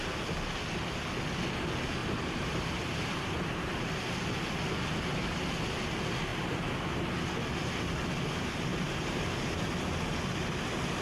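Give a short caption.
Hurricane wind and heavy rain: a steady, loud rush of noise that does not let up.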